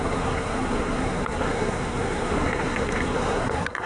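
A steady low mechanical hum, with a single sharp click about one and a half seconds in and a few more clicks near the end.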